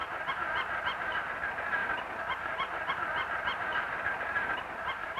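A duckling peeping in a rapid, even series, about three calls a second.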